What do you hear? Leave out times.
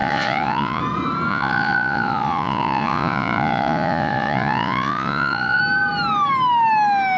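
Ambulance sirens.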